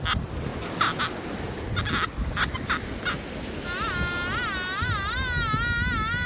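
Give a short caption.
Nokta Makro Anfibio metal detector signalling a target: a run of short beeps as the coil is swept over the spot.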